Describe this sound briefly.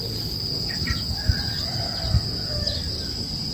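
Insects keep up a steady, high-pitched trill over a low outdoor rumble.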